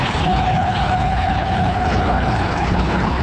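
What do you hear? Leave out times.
Racing go-kart lapping an indoor track, heard from on board.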